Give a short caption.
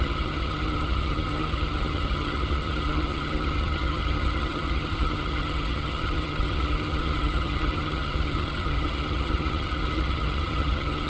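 Narrowboat's inboard diesel engine running steadily under way, an even, unchanging low drone.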